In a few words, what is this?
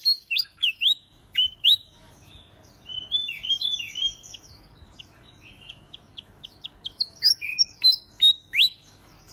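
songbird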